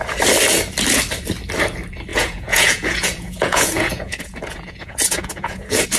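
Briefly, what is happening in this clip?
Close-up mukbang eating sounds: spicy ramen noodles slurped and chewed in irregular bursts, with sharp clicks of a fork against the plastic tub.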